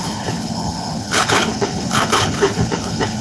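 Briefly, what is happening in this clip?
A kitchen knife chopping fresh coriander on a wooden cutting board.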